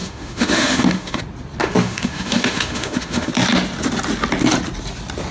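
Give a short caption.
Packing tape on a cardboard shipping box being slit and torn, in irregular sharp rips, with the scrape and rustle of the cardboard flaps being pulled open.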